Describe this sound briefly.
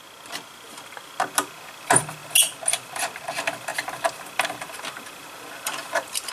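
Irregular small clicks and ticks of a precision screwdriver turning terminal screws and wires being pushed into screw terminals on a relay board.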